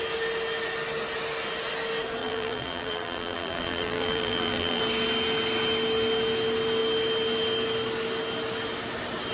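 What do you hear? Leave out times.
Hoover FloorMate wet floor scrubber running as it is pushed over a hardwood floor: a steady motor whine over a hiss.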